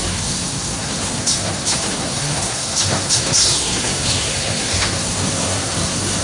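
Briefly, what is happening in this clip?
QFM 460B automatic case-making machine for lever arch files running: a steady mechanical noise with a hiss and brief high squeaks now and then.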